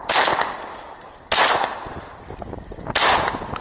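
Three shotgun shots at flying ducks, about 1.2 and 1.6 seconds apart, each followed by a short echoing tail.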